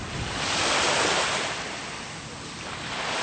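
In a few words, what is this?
sea waves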